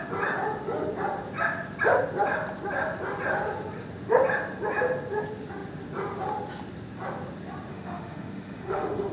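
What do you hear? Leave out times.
Dogs barking in a shelter kennel block: overlapping runs of short barks and yips, with a couple of brief lulls.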